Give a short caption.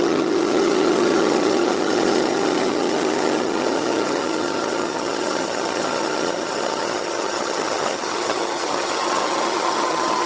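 Vehicle engine running steadily while driving at road speed, its pitch shifting a little a couple of times, over a steady haze of road and wind noise.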